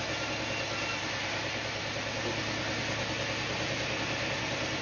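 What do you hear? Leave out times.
Vertical band sawmill running steadily, its blade cutting a log and a squared timber as they are fed through.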